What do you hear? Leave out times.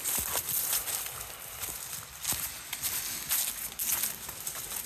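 Footsteps walking on moss and dry fallen leaves: irregular soft crunches and rustles.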